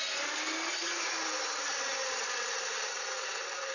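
Metal-cutting chop saw running as it cuts through a stick of metal at a 45-degree angle: a loud, steady, high grinding whine. Over the last second or two the motor winds down, falling in pitch and fading.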